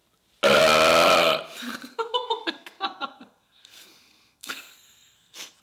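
A person lets out one long, loud burp about half a second in, lasting about a second.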